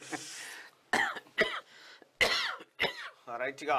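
A man coughing and clearing his throat, with a breathy rasp near the start followed by four short, sharp coughs.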